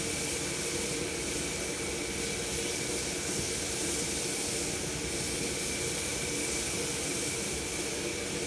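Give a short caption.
Steady loud roar of a commercial kitchen range and its ventilation, with a constant high whine running through it.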